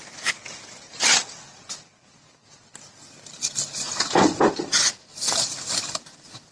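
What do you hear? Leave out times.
Leafy orange branches rustling, with scattered sharp clicks and knocks as oranges are handled in a plastic crate.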